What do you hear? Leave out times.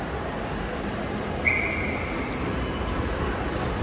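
Steady low rumble of a running mall escalator and the mall's hall.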